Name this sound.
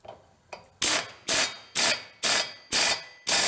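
impact wrench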